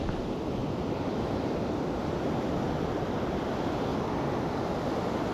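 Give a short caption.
Ocean surf breaking and washing up the beach, with wind buffeting the microphone.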